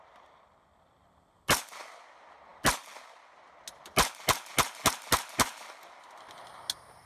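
Glock 43X 9mm subcompact pistol fired eight times, each shot followed by a short echo: two single shots about a second apart, then a quick string of six at about three shots a second.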